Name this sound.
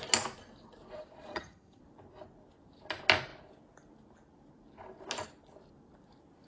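tableware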